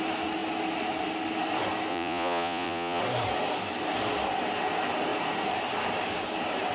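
Hitachi CV-95N commercial tub vacuum cleaner's 800-watt motor running steadily: a constant rush of air with a steady whine over it.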